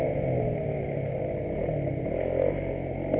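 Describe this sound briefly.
Enduro dirt bike engine revving up and down over and over as the bike is ridden over rough ground, with scattered knocks and clatter from the bike hitting bumps.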